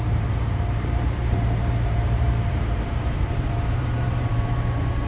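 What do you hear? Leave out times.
Odakyu 8000 series chopper-controlled electric train heard from inside the car.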